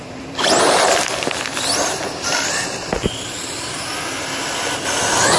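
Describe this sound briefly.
Brushless electric motor of a radio-controlled crawler truck on a 3S battery, whining up and down in pitch as it speeds up and slows, with its tyres hissing through water on wet asphalt.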